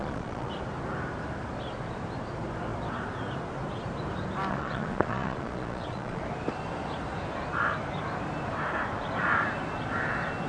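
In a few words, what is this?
birds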